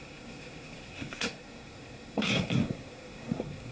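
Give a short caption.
Short plastic clicks and scrapes as the threaded plastic charge indicator of a car battery is worked out of its opening in the battery lid with a metal tool: a few single clicks.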